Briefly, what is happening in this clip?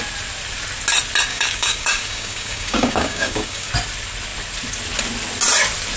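Metal spatula stir-frying vegetables in a wok.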